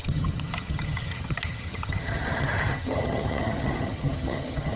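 Fingertips tapping and scratching directly on a handheld recorder's microphone capsules: a fast, irregular run of close, dull knocks, with a softer brushing stretch around the middle.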